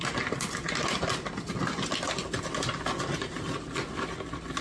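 A plastic bag of almonds crinkling while the nuts are tipped and picked out of it into a mixing bowl, with many small scattered clicks as the almonds drop in.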